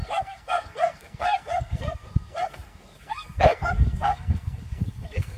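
Search-and-rescue dog giving rapid, high-pitched yelping and whining cries, about three a second, the excited noise of a working dog straining on the leash before a search. A low rumble comes in about three and a half seconds in.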